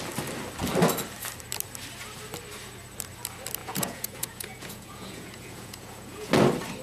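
Two people wrestling and scuffling on a carpeted floor, with scattered small knocks and one loud thump about six and a half seconds in.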